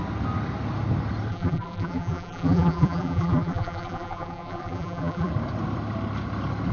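Steady low engine-like hum over a background rumble, with a few louder low rumbles about two and a half seconds in.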